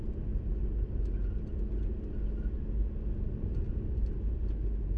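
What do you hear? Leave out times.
Vehicle driving an off-road dirt track.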